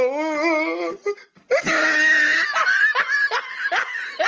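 Laughter: a drawn-out voice with a wavering pitch, then after a short pause a shrill burst and a run of short laughs, each rising in pitch, about two or three a second.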